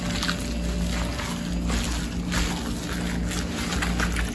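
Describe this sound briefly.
Wet squishing and plastic-glove crinkling as raw chicken pieces are rubbed with marinade in a steel tray, with a few sharp clicks scattered through, over a steady low hum.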